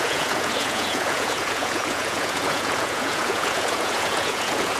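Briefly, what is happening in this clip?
Shallow rocky river rushing steadily over stones.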